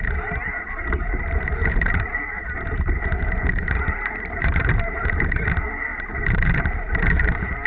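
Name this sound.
rowing boat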